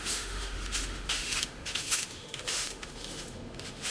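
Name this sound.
footsteps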